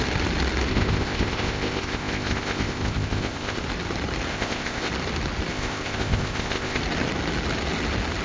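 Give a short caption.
Heavy rain falling onto floodwater and pavement, a steady dense hiss.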